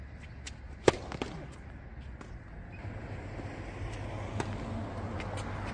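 Tennis ball impacts on an outdoor hard court: a sharp knock about a second in, the loudest, as the server readies the ball, then the serve struck about four and a half seconds in. Fainter ball pops from other courts come and go throughout.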